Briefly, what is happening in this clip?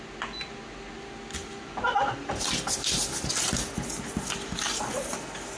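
Paper rustling and sliding with several knocks as a sheet is handled on an office photocopier's glass, between short key beeps from its control panel. The copier's steady hum runs beneath.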